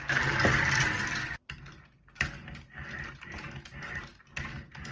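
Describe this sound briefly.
Hands handling a toy and its packaging: irregular clicks and taps, with two longer stretches of dense rustling.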